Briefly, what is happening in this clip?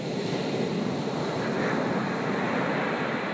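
Pacific Ocean surf on a sandy beach.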